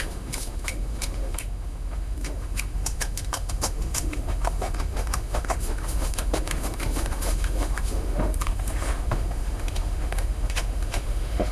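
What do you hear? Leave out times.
A person eating rice and mutton curry by hand: wet chewing and lip smacks with many short clicks, and fingers mixing and scraping food on the plate, over a steady low rumble.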